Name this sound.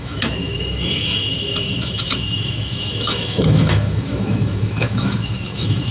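tool handling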